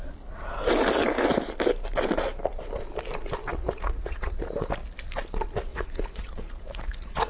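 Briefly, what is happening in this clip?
Close-miked chewing and wet mouth sounds of a person eating wide rice-skin noodles in chili oil.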